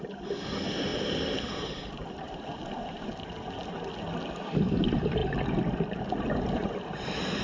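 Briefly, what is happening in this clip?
Underwater sound of scuba breathing.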